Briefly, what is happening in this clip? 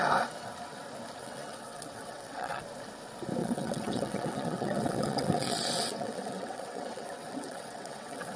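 Scuba diver's breathing through a regulator, heard through an underwater camera housing.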